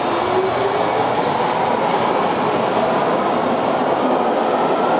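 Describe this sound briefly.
Budd-built Baltimore Metro subway train running on its rails.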